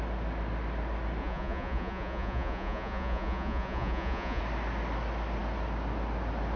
Marengo – SNCF, Toulouse, France - SNCF station
station, train, street, road, car, people
Occitanie, France métropolitaine, France, 5 November, 15:30